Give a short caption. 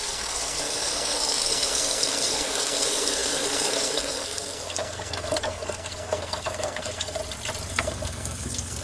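Water running hard from an RV kitchen faucet onto a pan in a stainless steel sink, a steady splashing rush.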